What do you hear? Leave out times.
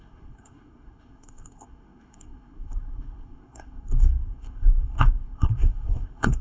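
Scattered clicks of a computer mouse.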